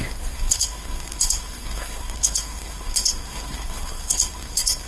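Computer mouse buttons clicking faintly, about six times, most of them a quick pair of clicks, with near silence in between.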